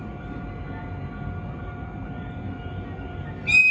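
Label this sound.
train horn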